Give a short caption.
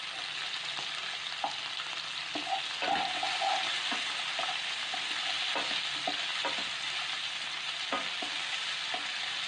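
Yellow and red bell pepper strips, garlic and curry leaves sizzling in coconut oil in a nonstick pan. A wooden spatula stirs them.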